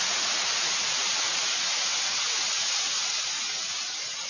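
Steady loud static hiss of the recording microphone's noise, easing slightly near the end.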